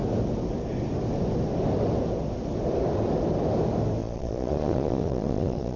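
Yokohama Minatomirai Y500 series electric train running past, a loud, steady low rumble of wheels on rail.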